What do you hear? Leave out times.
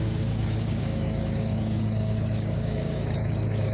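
Toro Proline 60-inch commercial mower with a blower attachment running steadily at working speed while collecting leaves.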